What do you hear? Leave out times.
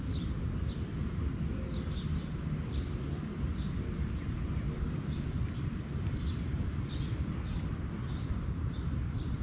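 A small bird chirping over and over.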